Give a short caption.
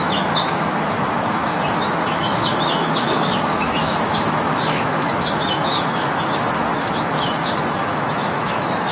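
Frequent short, high-pitched chirps and squeaks in clusters over a steady background hiss, with a few light clicks.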